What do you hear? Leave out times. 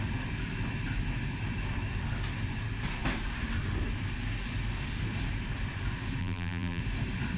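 Passenger railway coach rolling along the track at speed, heard from the rear of the last coach: a steady rumble of wheels on rails with a few sharp clicks.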